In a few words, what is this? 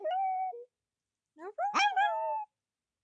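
dog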